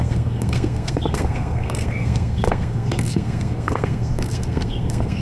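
Slow, irregular footsteps of padded slippers on a concrete floor, soft scuffs and taps a second or so apart, over a steady low hum.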